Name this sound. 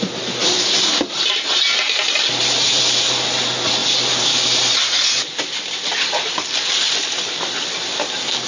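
knife chopping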